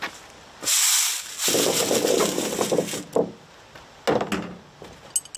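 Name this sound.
bullets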